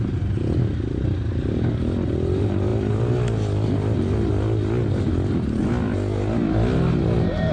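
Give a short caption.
Trail dirt bike engine running at low speed, its pitch rising and falling over and over as the throttle is worked through a rocky stream crossing.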